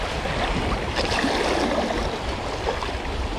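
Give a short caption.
Small sea waves washing and breaking against the shoreline, a steady rush of water.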